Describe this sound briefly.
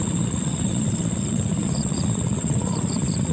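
Steady low rumble throughout.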